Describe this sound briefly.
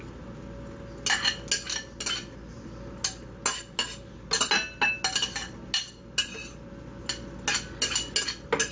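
Metal spoon scraping and knocking against a ceramic bowl as chopped onion is scraped out of it: a run of irregular clinks and scrapes.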